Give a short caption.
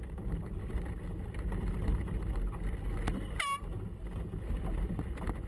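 Steady low rumble of wind buffeting the microphone, mixed with choppy water against a small boat's hull.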